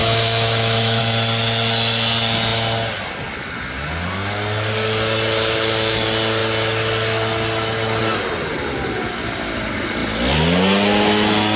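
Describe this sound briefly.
Gas leaf blower engines running at high throttle.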